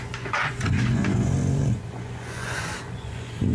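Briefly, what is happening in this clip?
A drowsy toddler breathing heavily as he dozes off, with two low, snore-like breaths between airier breaths.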